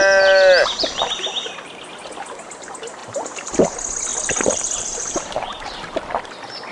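A calf bawls once at the start: a single loud, steady, high-pitched call lasting about a second. After it the sound is much quieter, with a fast high-pitched trill around the middle and a few faint knocks.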